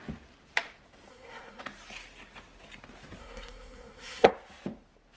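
Paperback books being slid and set back on a wooden bookshelf by hand: soft rubbing and rustling of covers, with a few sharp knocks against the shelf, the loudest about four and a half seconds in.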